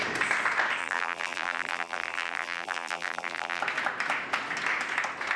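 An audience applauding: many people clapping at once.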